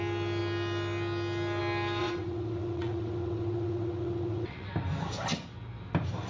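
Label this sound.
jointer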